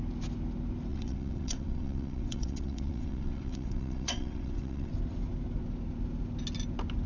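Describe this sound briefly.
Steady low engine drone, with a few sharp metallic clicks and clinks from locking pliers worked on a truck's air-brake pressure protection valve fitting.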